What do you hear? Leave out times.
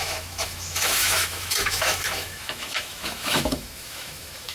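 Bamboo being handled and worked by hand: irregular knocks, taps and scrapes.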